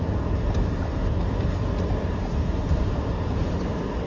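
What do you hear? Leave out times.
Steady low rumble of a car's tyres and engine on the road, heard from inside the cabin, with a few faint ticks.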